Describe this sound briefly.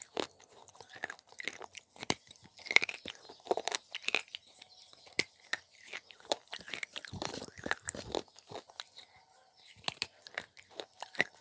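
Pieces of a fired-clay pot crunching as they are broken off, bitten and chewed close to the microphone, in many irregular sharp crunches.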